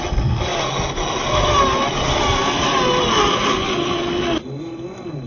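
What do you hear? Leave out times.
RC crawler's 550 brushed motor and geared drivetrain whining, the pitch rising and falling with the throttle over tyre noise as it drives off-road.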